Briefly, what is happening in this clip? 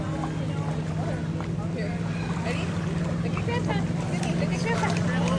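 A steady low motor hum.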